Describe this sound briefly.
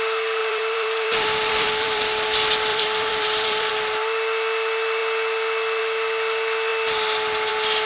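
An air compressor runs with a steady high whine while a sandblaster's air hose blasts in spells of loud hiss.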